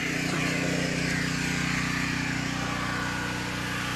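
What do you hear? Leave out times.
Portable generator engine running steadily at a constant pitch while powering sump pumps that drain a flooded basement.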